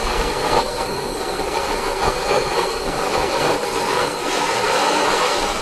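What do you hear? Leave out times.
Handheld butane gas torch burning with a steady hiss as its flame heats a steel knife tang, the first step in burning the tang into a wooden handle.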